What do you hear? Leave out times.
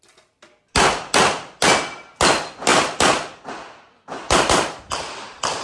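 Rapid pistol fire from a CZ 75 SP-01 Shadow: quick strings of shots, mostly in fast pairs, each string of about four to nine shots.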